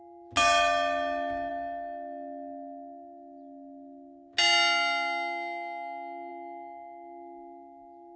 Escautpont US, Escautpont, France - Escautpont (Nord) - église St-Armand
Escautpont (Nord)
église St-Armand
Le Glas